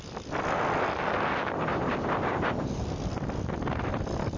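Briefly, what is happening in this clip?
Strong gale-force wind buffeting the microphone: a loud, low rumble of wind noise that swells and eases in gusts.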